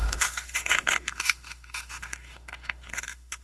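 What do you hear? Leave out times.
Small objects handled close to a binaural microphone: scattered clicks and taps.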